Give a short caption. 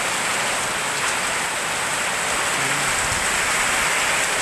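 Heavy downpour: a steady hiss of rain pounding the street and awnings, with runoff pouring off the awning edge.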